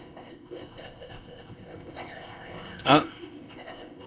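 Soft chuckling and laughter from a small audience, then a man's loud, rising "Huh?" about three seconds in.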